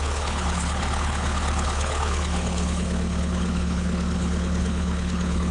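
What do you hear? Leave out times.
Trackless MT5 tractor engine running steadily with its front snowblower spinning and throwing snow.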